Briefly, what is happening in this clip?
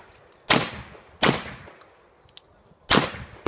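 A shotgun fired over and over during a practical shooting stage, the shots coming singly and in quick pairs or triples.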